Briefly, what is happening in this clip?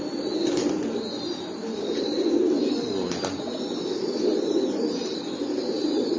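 A flock of domestic pigeons cooing together without a break, a dense low murmur of many overlapping coos. A few brief, sharp wing flaps stand out here and there.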